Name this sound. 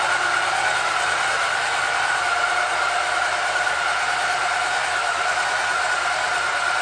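motorcycle engine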